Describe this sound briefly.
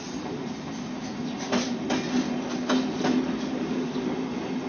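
Passenger train hauled by an NSB El 18 electric locomotive passing close by, its coach wheels clicking over rail joints in quick groups over a steady hum.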